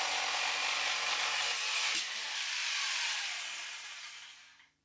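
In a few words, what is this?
jigsaw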